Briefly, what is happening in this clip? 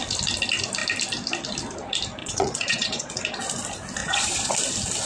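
Food sizzling in hot oil in a pan while a spatula clicks and scrapes against the pan as it is stirred.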